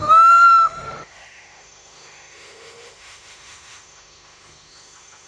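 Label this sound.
peafowl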